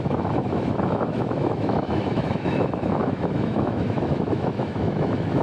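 Broad-gauge intercity passenger train running at speed, heard from the open door: a steady rumble of steel wheels on rail mixed with wind buffeting the microphone.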